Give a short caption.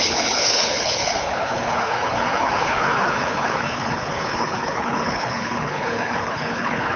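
N700 series Shinkansen pulling out past the platform: a loud steady rush of wheels and running gear.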